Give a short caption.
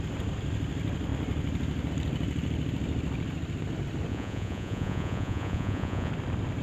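Honda CB500 motorcycle engine running steadily at road speed, with wind noise on a helmet-mounted camera.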